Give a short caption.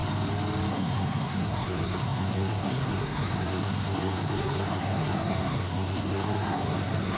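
Big engines of two lifted mud trucks pulling against each other in a tug of war, revving up and down again and again under heavy load over a steady low drone.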